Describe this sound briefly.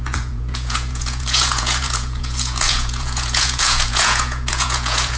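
Foil wrapper of a Panini Revolution basketball card pack being torn open and crinkled by hand.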